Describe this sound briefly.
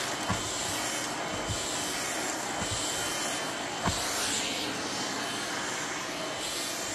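Vacuum cleaner running steadily while its floor head is pushed over a hardwood floor and rug, with a few short knocks.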